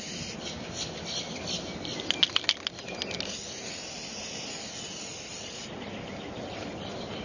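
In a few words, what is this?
spray can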